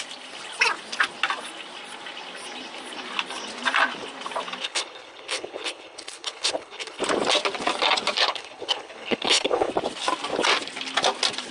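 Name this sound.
roofing panel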